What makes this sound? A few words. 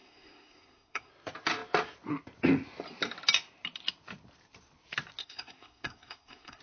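metal tools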